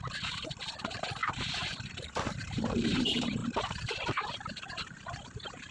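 Irregular light clicks, taps and scrapes of hand tools and screws as an amplifier's main circuit board is fitted back into its chassis and screwed down.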